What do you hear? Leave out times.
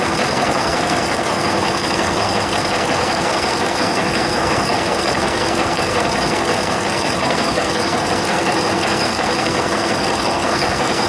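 1976 Cummins Big Cam II inline-six diesel engine idling steadily at an even, unchanging speed, with a steady high whine over the engine sound.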